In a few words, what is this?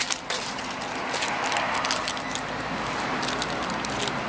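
plastic packet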